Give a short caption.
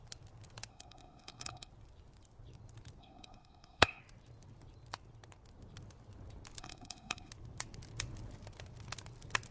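Wood bonfire of split logs crackling.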